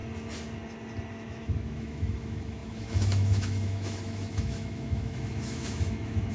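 Clear plastic bag rustling and crinkling as it is opened and handled, in short crackles from about two and a half seconds in, the sharpest near the end, with low handling rumbles. A steady electrical hum runs underneath.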